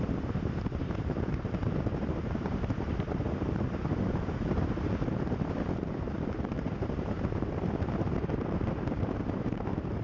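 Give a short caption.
Wind rushing over a camera microphone mounted on the outside of a moving car, mixed with steady tyre and road noise; the rush stays even throughout.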